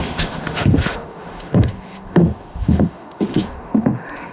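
Boot footsteps on wooden deck boards and steps, about two heavy steps a second, with a ring of keys jangling and clicking in hand.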